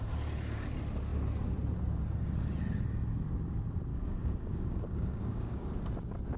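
Steady rumble and rush of air from riding in a moving road vehicle, heard from on board. It cuts off abruptly near the end.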